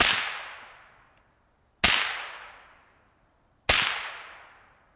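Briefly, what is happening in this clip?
Suppressed 5.7x28mm gunfire through a Dead Air Mask suppressor: about eighteen single semi-automatic shots, each a sharp crack with a short ringing decay.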